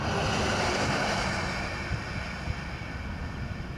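A large truck passing on a wet highway: a rush of tyre hiss and spray swells about half a second in and fades away within a couple of seconds.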